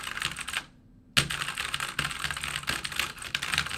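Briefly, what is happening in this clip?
Fast typing on an AUKEY 87-key mechanical keyboard with clicky imitation Cherry MX blue switches. It comes in three long runs of rapid clacking with short pauses between them.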